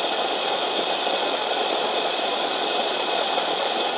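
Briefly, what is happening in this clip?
OXO Brew conical burr coffee grinder grinding whole coffee beans: a short click.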